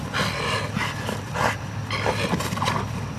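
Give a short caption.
A dog tugging on a bite toy, with several short bursts of panting and scuffling on grass over a steady low hum.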